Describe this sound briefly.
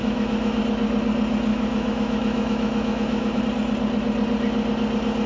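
A steady mechanical hum, even and unchanging, with a low tone and a fainter higher tone above it.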